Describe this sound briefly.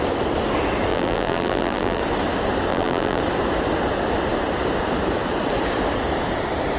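Flood-swollen river rushing past in a steady wash of water noise.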